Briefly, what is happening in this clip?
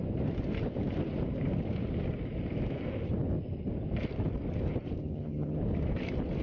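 Wind noise on a chest-mounted GoPro's microphone over the tyre roar and chassis rattle of a downhill mountain bike running fast over a dirt trail.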